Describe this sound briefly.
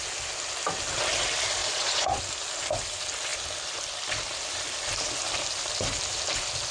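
Chicken pieces sizzling in a pan, stirred with a wooden spoon.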